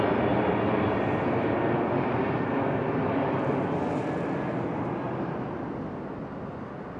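Airbus A330-300 airliner on landing approach, its twin jet engines making a steady rumble with a faint whine as it passes close by, fading away over the last few seconds.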